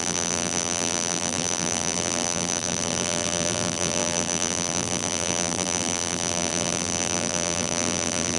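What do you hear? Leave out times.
HAL Dhruv helicopter's twin turboshaft engines and rotor heard from inside the cabin with the door open: a loud, steady rush of noise with a high turbine whine over it.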